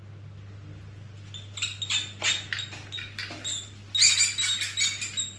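A mouse squeaking: a rapid run of short, high-pitched squeaks in quick clusters, starting about one and a half seconds in and loudest near the end.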